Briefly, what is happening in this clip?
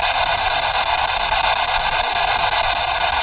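Steady hiss of radio static from a small portable radio with its antenna out, tuned to no station.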